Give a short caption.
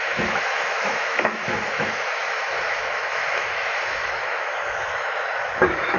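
Green peas, carrots and onion sizzling steadily in hot sesame oil in a pan as they are stir-fried, with a few short knocks and scrapes of the spatula against the pan.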